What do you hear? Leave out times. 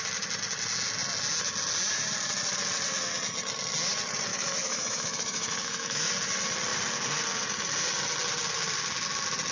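Vintage two-stroke snowmobile engines running and revving several times.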